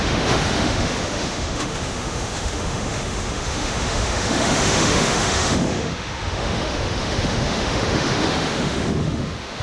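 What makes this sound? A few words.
ocean waves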